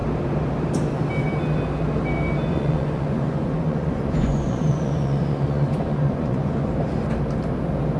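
Keikyu 1000 series electric train (set 1033) standing before its departure, with a steady low hum from its equipment, a few faint clicks and a faint falling whistle about halfway through.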